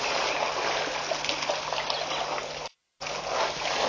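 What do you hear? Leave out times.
African elephants drinking at a waterhole: a continuous crackle of water splashing and trickling as their trunks draw and spray water, over a steady hum.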